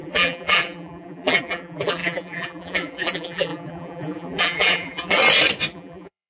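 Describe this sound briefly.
Utensils clinking and knocking against a stainless steel mixing bowl while pitted dates go into the mix.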